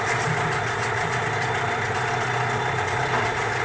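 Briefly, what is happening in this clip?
ALLFA CG 9.9/15 outboard motor running steadily in a test tank, just after its first start and not yet adjusted.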